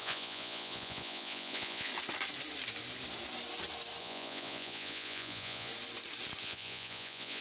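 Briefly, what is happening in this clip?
Upright bagless vacuum cleaner running on carpet, its motor pitch rising and falling as it is pushed back and forth. Grit and debris tick and crackle as they are sucked up.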